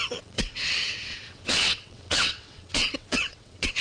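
A man coughing in a string of short, loud coughs, about seven of them, unevenly spaced.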